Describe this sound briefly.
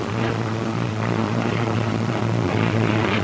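Piston aircraft engines droning in flight, a steady low drone that swells slightly.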